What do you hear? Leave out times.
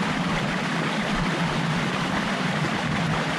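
Small mountain stream running steadily, an even rush of flowing water.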